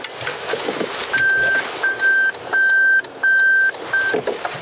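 A car's in-cabin warning beeper sounds five evenly spaced high beeps, each about half a second long, starting about a second in. A few sharp clicks come just before the beeps.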